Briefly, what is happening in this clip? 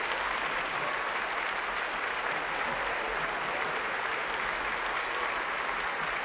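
Steady applause from an audience, many hands clapping at once.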